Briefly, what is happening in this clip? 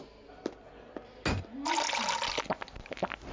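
Vodka poured from a glass bottle into a shot glass.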